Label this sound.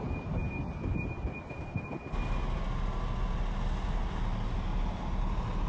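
truck engine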